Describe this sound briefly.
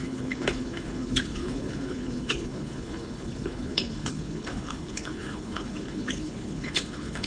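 Close-up chewing and crunching of mouthfuls of black sesame seeds, a run of many small sharp crackles.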